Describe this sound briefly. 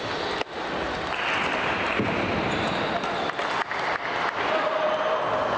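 Table tennis ball clicking off bats and the table during a rally.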